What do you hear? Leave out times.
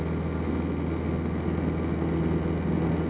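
Single-engine light airplane's piston engine and propeller running steadily, heard from inside the cockpit as a constant drone.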